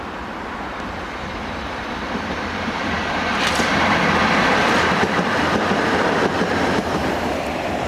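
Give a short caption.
A Tatra T3 tram rumbles close past on its rails.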